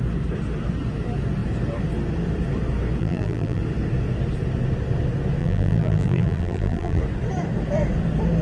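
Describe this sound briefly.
Engine and road rumble heard from inside a moving vehicle.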